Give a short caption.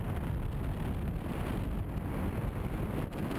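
Rainforest bobsled car rolling fast along steel tube rails, its wheel noise mixed with wind buffeting the helmet-camera microphone.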